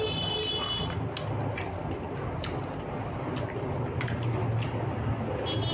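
Biting and chewing on a fried chicken leg piece eaten by hand, with small wet clicks and smacks over a steady low hum.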